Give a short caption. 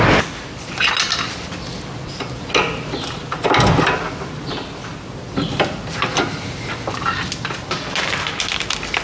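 Ratchet wrench with an 18 mm socket loosening the nut of a front stabilizer link: irregular ratchet clicks.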